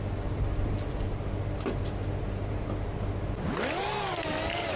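Steady low hum with a few light clicks as plastic plug-in terminal blocks are handled on the controller. About three and a half seconds in, the hum cuts out and a pitched tone sweeps up and wavers for about a second and a half.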